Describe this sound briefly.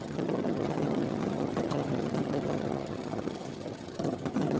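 Fireworks display going off without a break: a dense run of crackles and bangs.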